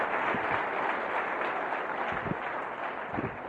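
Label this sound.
applause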